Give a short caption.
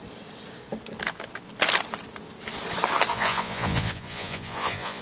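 Insects trilling steadily at a high pitch.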